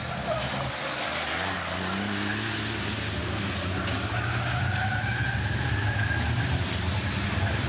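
A pack of race trucks' diesel engines running hard through a corner, getting louder. A drawn-out high whine rises and falls over it about halfway through.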